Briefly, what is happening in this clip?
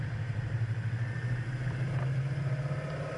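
BMW E92 M3's 4.0-litre V8 running hard at speed.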